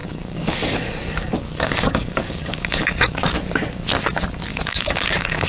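Trading cards and a clear plastic card sleeve being handled: two short rustles near the start, then a run of light clicks and crinkling from about one and a half seconds in.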